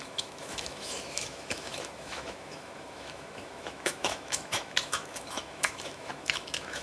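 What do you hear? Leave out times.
Close-miked eating of sauce-coated spicy fried chicken: biting and chewing, with pieces pulled apart by hand. Many small sharp crackles and clicks come throughout.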